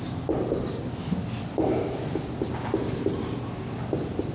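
Marker pen writing on a whiteboard: faint strokes and about nine short, sharp taps at irregular intervals as digits, dots and dashes are drawn.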